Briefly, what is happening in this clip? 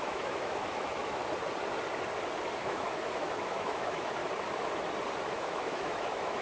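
Shallow, clear mountain river running over stones and gravel riffles: a steady, even rush of flowing water.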